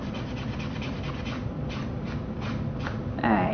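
Nail buffer block rubbed quickly back and forth over a dip-powder nail, a dry scratchy rasp at about three to four strokes a second, smoothing the hardened powder coat.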